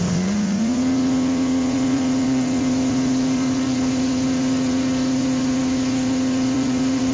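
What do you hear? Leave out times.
Saito FA-180 twin-cylinder four-stroke model aircraft engine, converted to gasoline with spark ignition, swinging an APC 18x6 wide propeller: throttled up from idle.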